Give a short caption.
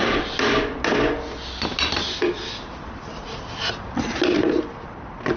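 Claw hammer driving a galvanised clout nail into treated timber board.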